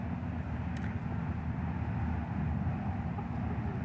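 Steady low rumble with a constant low hum underneath, like a distant engine or machinery running.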